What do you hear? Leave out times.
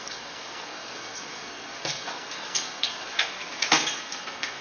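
Kitchen tap running into a stainless-steel sink, with sharp clinks and clatters of dishes being handled.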